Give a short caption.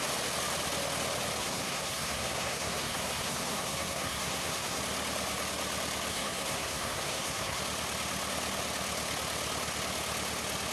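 Fuel-injected 180 hp Lycoming IO-360 four-cylinder aircraft engine turning the propeller at a steady idle, on the first run of the newly installed engine.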